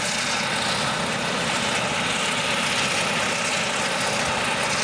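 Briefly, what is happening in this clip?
Claas Jaguar 970 forage harvester's MAN V8 engine running steadily under load while it chops sorghum, mixed with the engine of the tractor pulling the trailer alongside.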